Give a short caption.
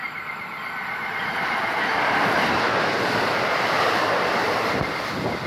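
NJ Transit push-pull deadhead train, bi-level cab car leading and ALP-45DP locomotive pushing at the rear, passing through the station at speed without stopping.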